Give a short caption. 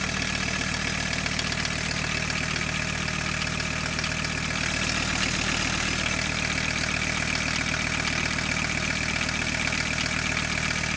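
Volkswagen T4's 2.4-litre AAB five-cylinder diesel engine idling steadily.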